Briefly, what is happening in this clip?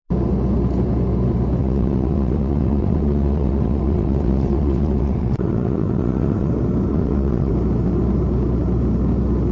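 Loud, steady cabin noise of a Boeing 737 in flight: jet engines and rushing air heard from a window seat, deep and rumbling.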